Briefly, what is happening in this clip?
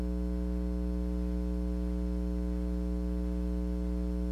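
Steady low electrical hum, a buzz with many even overtones that does not change.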